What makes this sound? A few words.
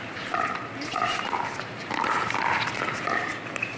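pickleball paddle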